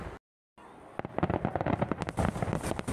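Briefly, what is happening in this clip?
Aerial fireworks shells bursting in a large display, with bangs and crackling.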